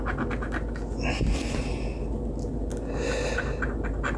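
Scratch-off lottery ticket being scratched off: quick light scraping strokes, two longer hissing passes, and one sharp thump about one and a half seconds in.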